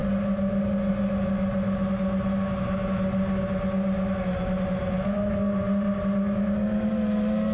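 FPV quadcopter's electric motors and propellers running with a steady hum, heard through the onboard camera, with a rough wind rumble on the microphone. The pitch wavers a little near the end.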